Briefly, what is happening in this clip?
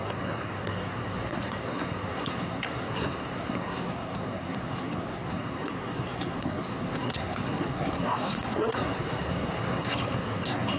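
Tennis balls being struck and bounced on hard courts: scattered sharp pops.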